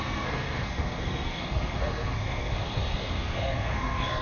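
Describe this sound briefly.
Distant E-Flite Apprentice RC airplane's electric motor whining overhead as a thin, steady, high tone that drifts slightly in pitch, with wind rumble on the microphone.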